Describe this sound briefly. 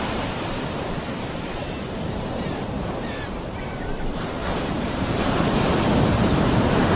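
Sea waves breaking and washing up a pebble beach, in two slow swells of surf.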